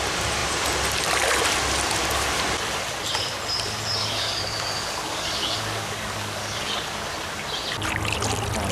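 Steady rush of a riffled trout stream, with a sharp splash about one and a half seconds in.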